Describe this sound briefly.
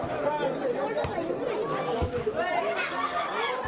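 Many voices talking and calling over one another, the chatter of players and spectators around a volleyball court, with a few short sharp knocks scattered through it.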